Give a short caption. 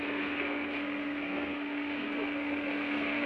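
Inside the passenger cabin of an LVS-86 tram: a steady electrical hum that holds one pitch throughout, over a continuous rumbling noise of the running tram.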